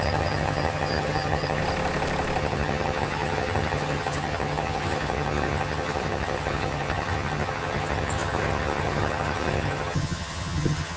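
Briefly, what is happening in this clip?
Pickup truck engine running slowly and steadily as the truck, loaded with a camper, crawls along a rough dirt track.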